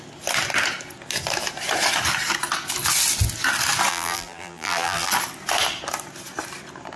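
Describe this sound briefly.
Packaging being handled: irregular clicks, taps and scraping rustles as earphones and their cable are pulled out of a moulded insert tray and the tray is lifted from its box.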